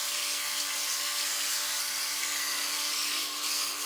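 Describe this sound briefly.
Electric pressure washer motor running steadily with high-pressure water spray hissing.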